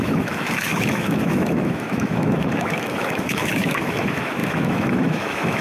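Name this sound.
water splashing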